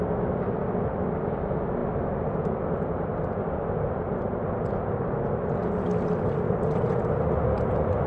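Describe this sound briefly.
Steady rumble of heavy road traffic that grows slightly louder.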